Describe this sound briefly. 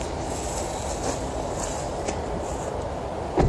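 A steady low rumble of outdoor background noise.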